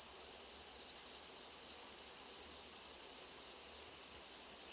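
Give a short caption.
A steady high-pitched chorus of crickets chirping.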